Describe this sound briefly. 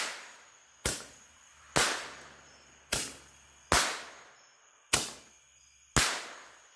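RGS 10-shot report candle firing.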